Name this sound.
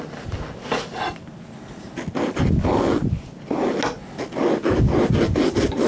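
knife cutting foam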